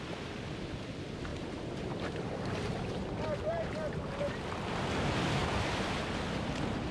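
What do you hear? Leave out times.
Waves breaking and washing up a sandy beach, with wind buffeting the microphone.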